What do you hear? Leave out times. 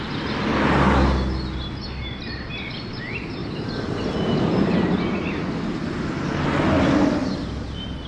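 Outdoor ambience: birds chirping over a steady background of distant traffic, with three louder swells of vehicles passing by.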